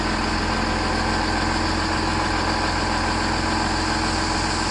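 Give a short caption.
Valtra tractor's diesel engine running steadily while its hydraulics tip a loaded trailer, with a couple of light knocks along the way.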